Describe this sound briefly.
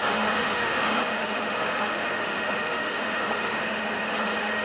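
Metal lathe running at slow speed with an out-of-balance, off-centre disc in a four-jaw chuck while a 9/16 inch twist drill is fed into it, a steady running whirr.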